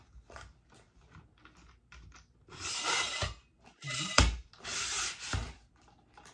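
Metal light stand being handled and its telescoping pole slid up through its collar, with short rubbing and scraping noises. Two longer scrapes come about two and a half and four and a half seconds in, and a sharp clack about four seconds in is the loudest sound.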